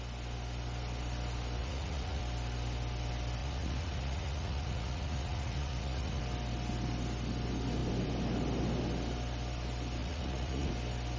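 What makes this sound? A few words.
rumble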